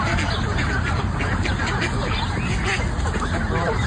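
A flock of Canada geese and ducks calling: many short calls overlapping one another, over a steady low rumble.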